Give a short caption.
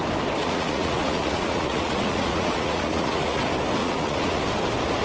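Steady rush of river water pouring over a low-head dam and churning through the rapids just below it.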